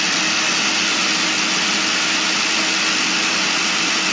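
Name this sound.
blender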